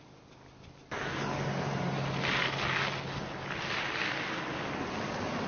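A motor vehicle running at low speed, a steady low engine drone under wind and road noise. A faint hum gives way abruptly to the much louder vehicle sound about a second in.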